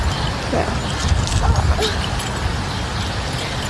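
Outdoor background noise, a low steady rumble with a few faint brief sounds, after a woman's short "yeah" early on.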